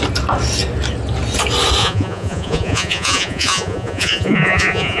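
Someone quietly chewing and eating ramen with stir-fried wild greens, with scattered small clicks and a few short, soft noisy bursts.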